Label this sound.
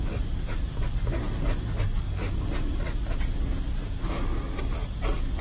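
paintbrush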